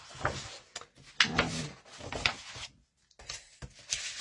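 Sheets of patterned card-making paper being shuffled and slid over one another, rustling in several short strokes.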